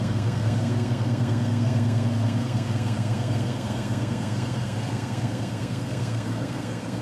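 A 1972 Ford Mustang Mach 1's 351 Cleveland V8 idling steadily.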